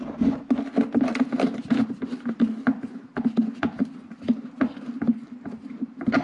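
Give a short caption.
Irregular clicks, knocks and scrapes of hands and a tool working a worm-drive hose clamp loose on the rubber intake boot of a plastic motorcycle airbox, over a steady low hum.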